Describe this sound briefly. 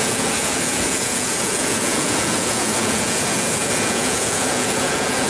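Factory-floor noise of aluminium train-body welding and machining.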